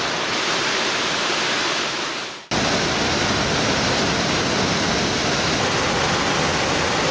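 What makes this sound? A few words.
waterfall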